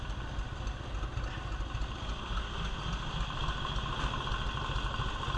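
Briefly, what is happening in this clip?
1946 Indian's flathead V-twin engine idling steadily with an even low beat, its ignition timing set close to the mark during tuning.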